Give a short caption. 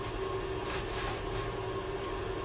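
Steady electric hum of a luthier's heated bending iron running while a thin, wet padauk veneer is pressed against it by hand.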